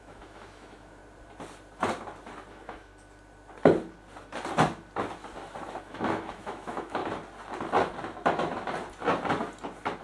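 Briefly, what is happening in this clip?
Inflated vinyl clownfish pool toy being handled and moved about.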